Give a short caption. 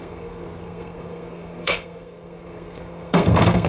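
Metal clanking and rattling as a small electric motor's steel shell is handled and pried at a bench vise.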